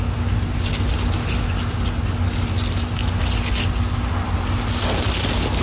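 Squash leaves and stems rustling and lightly crackling as they are pushed aside and handled to reach a flower.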